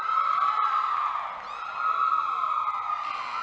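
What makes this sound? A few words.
wailing tone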